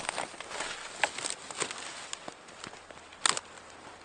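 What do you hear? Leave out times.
Irregular crackling and rustling of footsteps and handling outdoors.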